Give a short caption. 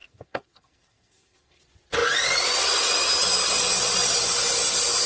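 Ingco 355 mm abrasive cut-off saw starting with a rising whine and running as its Ingco cut-off disc cuts stainless steel pipe.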